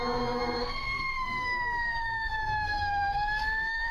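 Fire engine siren wailing, its pitch sinking slowly and then climbing back near the end, over the truck's engine rumble. A steady horn blast overlaps it and cuts off about a second in.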